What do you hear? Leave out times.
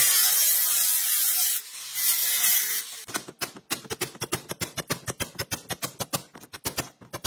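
Power tools working on a car body's sheet steel: an electric drill whirring as it bores into the pillar.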